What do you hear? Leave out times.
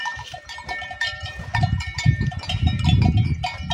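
Cowbells (kelek bells) on grazing Simmental cows clanking irregularly, several bell tones jangling together. Low rumbling noise comes and goes underneath.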